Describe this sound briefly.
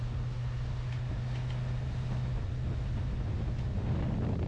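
Wind buffeting the microphone on a moving boat: a continuous low rumble, with a steady low hum underneath.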